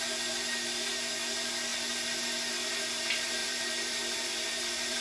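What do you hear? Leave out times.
Electric stand mixer running steadily on low speed, its motor humming as the paddle beats cheesecake batter.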